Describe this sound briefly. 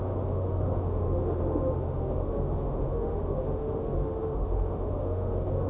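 Steady car engine and tyre noise heard inside the cabin while driving, a constant low hum with road rumble.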